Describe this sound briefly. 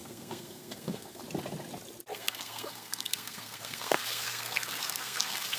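Water trickling and splashing along the hull of a Hobie Adventure Island sailing kayak trimaran moving slowly in light wind, with small knocks.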